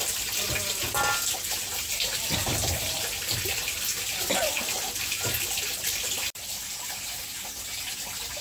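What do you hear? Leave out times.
Water running and splashing, with scattered clicks and knocks through it.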